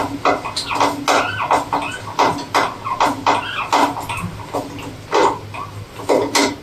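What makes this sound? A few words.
toilet seat fixings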